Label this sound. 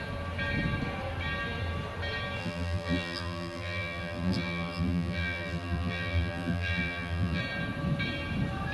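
trolley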